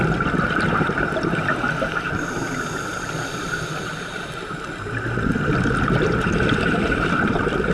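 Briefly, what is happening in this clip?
Underwater sound of a scuba diver breathing through a regulator.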